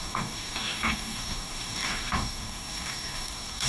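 Metal spoon stirring and scraping minced chicken keema around a frying pan, with faint frying. There are several light scrapes and clicks, the sharpest a clink of the spoon near the end.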